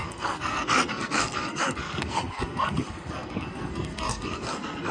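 A dog panting in quick, even breaths, about three a second, tired after a long run.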